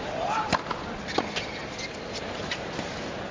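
Tennis ball struck by rackets: a serve about half a second in, its return just over half a second later, then fainter hits about a second apart, over the steady noise of a stadium crowd.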